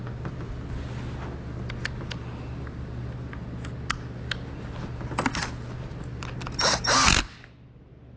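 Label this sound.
cordless drill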